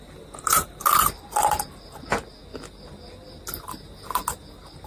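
Close-up chewing of a mouthful of spiced fried frog meat, with a run of loud crunches in the first two seconds and softer chews after. A cricket chirps steadily in the background.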